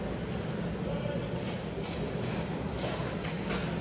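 Ice hockey play: skate blades scraping and carving the ice in several short strokes, with sticks on the puck, over a steady low rumble in the rink.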